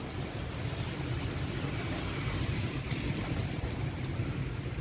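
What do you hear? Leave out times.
Heavy rain pouring down steadily, with a low rumble beneath it and a few sharp drip ticks.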